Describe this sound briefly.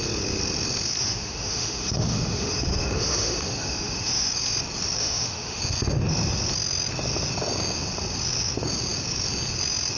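Night insects chirring in a steady, pulsing high chorus.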